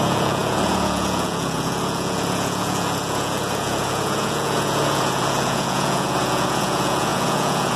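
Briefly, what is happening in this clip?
Pickup truck engine idling steadily through a home-made exhaust of flexible steel tubing routed up to a muffler mounted on the cab roof.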